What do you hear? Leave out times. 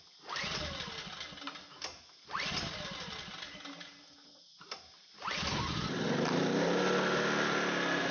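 Yamaha MZ80 single-cylinder four-stroke engine of a GENSAFE GHS2000i inverter generator being pull-started: a few pulls of the recoil starter.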